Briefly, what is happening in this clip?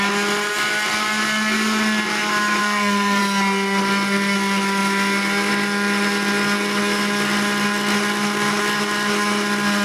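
Deko oscillating multi-tool running continuously, its blade buzzing as it cuts into a thick round slice of log. The steady buzz sags slightly in pitch a couple of times.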